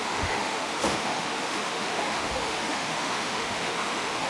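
Steady rushing of a nearby creek, an even hiss with no pitch, with a single sharp click about a second in.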